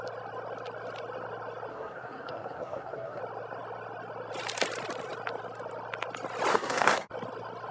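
Steady background hum with a few faint clicks and two short rustling noises, about four and a half seconds in and again around six and a half seconds in.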